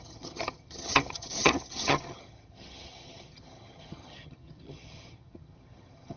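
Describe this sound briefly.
A plastic irrigation valve box being worked into its hole over solenoid valves: irregular scrapes, knocks and gravel crunching.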